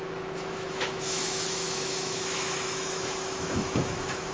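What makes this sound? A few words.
subway car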